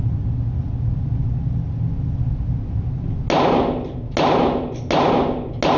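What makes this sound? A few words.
pistol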